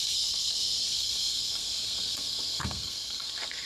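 A pocket knife working at a Rhino Hitch's removable ball mount: faint metal clicks, then one loud clunk near the end. A steady chorus of insects runs underneath.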